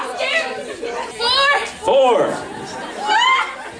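Excited, indistinct voices and chatter in a large hall, with two high, rising exclamations, one about one and a half seconds in and one near the end.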